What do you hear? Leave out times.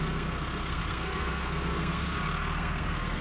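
Mahindra Arjun 555 tractor's diesel engine running just after start-up as the tractor moves off slowly.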